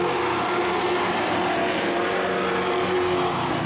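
A pack of short-track stock car engines running hard at racing speed. The pitch falls near the end as cars pass by.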